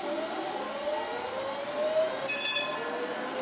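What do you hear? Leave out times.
GVB tram passing, its electric traction motors giving a whine that rises slowly in pitch as it gathers speed.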